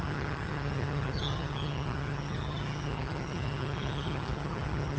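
Steady outdoor ambience: an even low rumbling hiss, with a few faint, short, high chirps from about one to four seconds in.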